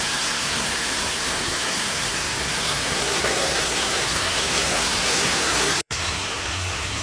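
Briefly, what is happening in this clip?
Floodwater rushing steadily down the stairs into a metro station. After a cut, a low engine hum from a scooter riding through a flooded street swells and fades.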